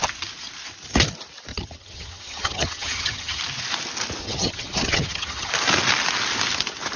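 Dry corn leaves and stalks rustling and crackling as they brush and scrape against the camera, with many sharp crunches and snaps while pushing through a row of mature, dried-down corn.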